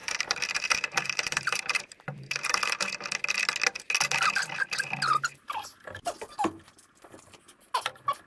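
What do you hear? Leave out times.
Hand tools working electrical wire at a junction box: clicks, small metallic rattles and handling noise from wire strippers and pliers on insulated wire.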